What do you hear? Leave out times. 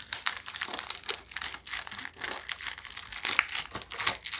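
Plastic shrink wrap being peeled off a DVD case and crumpled by hand, giving a dense, irregular crinkling and crackling.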